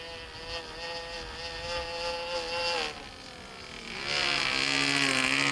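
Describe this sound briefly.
Radio-controlled model airplane's Evolution two-stroke gasoline engine buzzing in flight.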